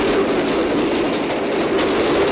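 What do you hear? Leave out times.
Train running at speed: a steady, unbroken rumble with many faint clicks.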